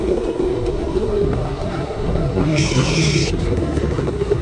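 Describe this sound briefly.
KTM 65 SX single-cylinder two-stroke dirt bike engine, heard from the rider's seat, revving hard through the gears.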